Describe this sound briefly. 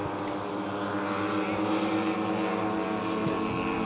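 Twin engines of a giant-scale radio-controlled Grumman S-2 Tracker model in flight, a steady drone that fades as the plane draws away.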